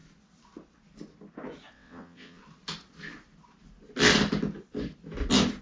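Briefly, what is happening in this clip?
Stiff plastic sleeve being forced along a paramotor cage's titanium hoop bar, a tight fit eased with silicone spray. Scattered rubs and knocks.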